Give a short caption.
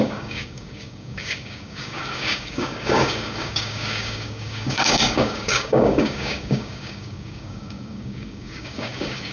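Scattered taps and knocks of brushes and jars being handled, with water sounds as a brush is rinsed in a glass water jar.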